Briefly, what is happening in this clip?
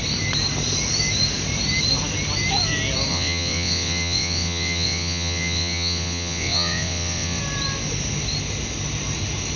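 Night chorus of crickets and other insects.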